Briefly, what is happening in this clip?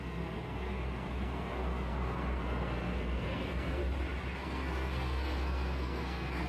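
Passing highway traffic: heavy diesel trucks carrying motorcycles drone past, and motorcycle engines buzz by close at hand.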